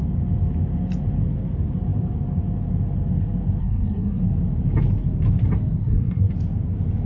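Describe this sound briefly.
Car driving on rain-wet roads, heard from inside the cabin: a steady low engine and road rumble with tyre noise, and scattered sharp ticks throughout.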